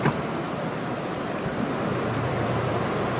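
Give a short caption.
Steady wash of sea water and wind around a small open boat, with a few faint knocks scattered through it.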